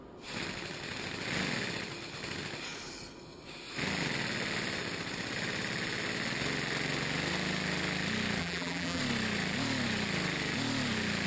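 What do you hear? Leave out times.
Homemade plexiglass V8 compressed-air engine with brass cylinders and aluminium pistons, running and picking up speed as the air pressure is raised. Its pitch dips and rises a few times.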